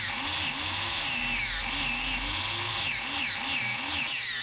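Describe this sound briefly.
Angle grinder with a sanding disc running steadily as a steel knife blade is ground against it, its whine dipping and recovering in pitch over and over as the blade is pressed on and eased off.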